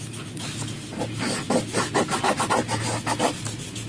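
Pencil scratching on paper in quick, irregular back-and-forth strokes, shading in a colouring-book picture.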